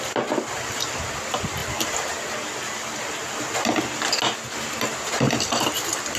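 Scattered sharp knocks and clicks of a plastic cup and dishes being handled on a tabletop during a meal, in small clusters near the middle and end.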